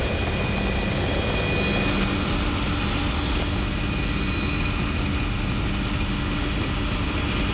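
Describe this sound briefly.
Helicopter in flight heard from on board: a steady, loud low rumble of rotor and engine with several steady high whining tones from the turbine on top.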